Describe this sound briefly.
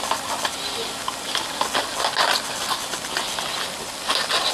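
Light, scattered clicks and taps of a small metal airsoft part being handled and fiddled with in the hands.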